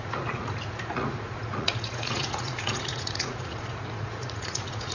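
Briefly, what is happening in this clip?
Warm pickling brine poured from a ladle through a plastic canning funnel into jars of cucumber spears: faint trickling and dripping, with a few light taps.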